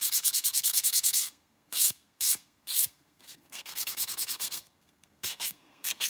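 Nail buffing block sanding a cured gel nail, rubbed back and forth to smooth its rough surface. It starts with a quick run of short strokes, then slows to separate strokes with pauses between them.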